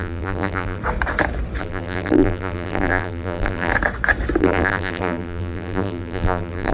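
Red silicone spatula spreading butter over a foil pan of baked cornbread: irregular soft scraping and dabbing strokes, with one sharp tap a little over two seconds in.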